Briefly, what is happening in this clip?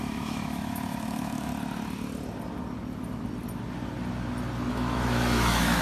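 Motorcycle engines running steadily in a group.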